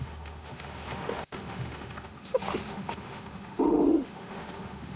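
Small dog in a car giving one short, loud bark about four seconds in, over a steady low hum.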